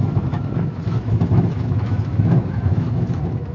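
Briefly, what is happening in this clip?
Low, steady rumble of a small cargo vehicle on the move, with scattered knocks and rattles.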